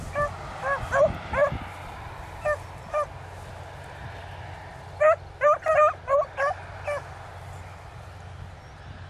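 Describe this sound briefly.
Beagles baying as they run a rabbit track.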